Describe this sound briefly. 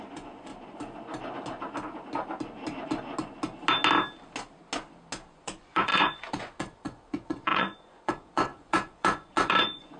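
Hand hammer forging a glowing 6 mm mild-steel bar on an anvil.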